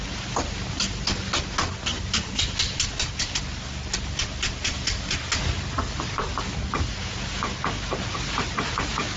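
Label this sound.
hand tool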